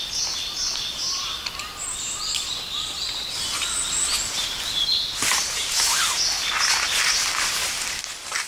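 Birds chirping in quick repeated calls, then from about five seconds in, the rustling of an MSR Storm King tent fly being handled, with scattered small clicks.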